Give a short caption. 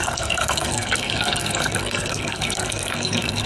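Starch-and-water mixture being poured from a bowl into a pot of water.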